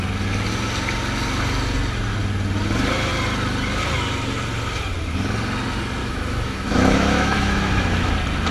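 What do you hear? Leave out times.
Can-Am Outlander ATV engine running under a rider on a dirt trail, its speed rising and easing as it goes.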